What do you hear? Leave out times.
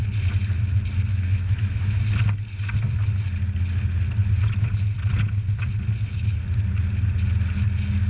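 Suzuki Samurai 4x4 driving along a road, its engine and road noise a steady low drone. It is picked up by a GoPro in its closed case on the bonnet, so the sound is not quite right.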